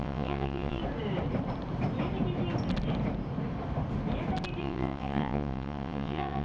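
Local train running on the rails, heard from inside the carriage: a steady low rumble with a few brief clicks. People's voices talk over it.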